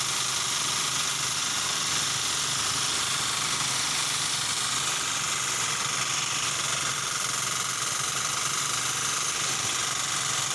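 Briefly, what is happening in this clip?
Portable rice thresher running steadily, driven by a small diesel engine with a rapid knocking beat, and a steady whine from the spinning threshing drum as bundles of rice stalks are fed in.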